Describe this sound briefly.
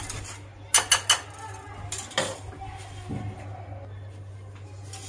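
Metal wire whisk clinking against a glass mixing bowl of dry sugar and cornstarch.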